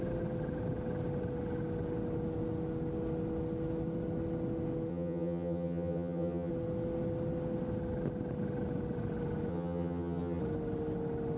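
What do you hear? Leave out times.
Motorcycle engine under way with wind rush: a steady cruising note for about half the time.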